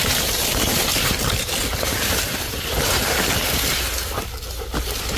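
Dry corn leaves and stalks rustling as someone pushes through a dried-out cornfield, with footsteps and a few sharp cracks about a half and one seconds in.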